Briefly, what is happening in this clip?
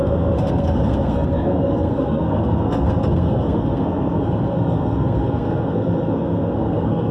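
Cabin noise of a moving vehicle at speed.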